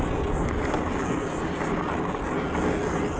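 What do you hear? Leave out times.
A Bigfoot 2 vehicle running steadily, a dense rumbling noise with no clear engine pitch.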